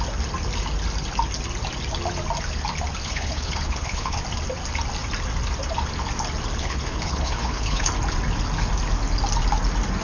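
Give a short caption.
Water trickling and splashing steadily over the stacked rocks of a small garden-pond waterfall into the pond.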